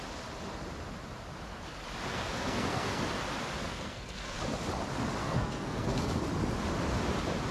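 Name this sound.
ocean waves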